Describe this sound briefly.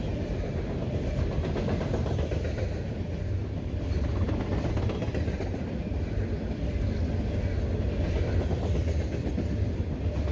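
Norfolk Southern freight train of open-top hopper cars rolling past, steel wheels on the rails making a loud, steady noise without let-up.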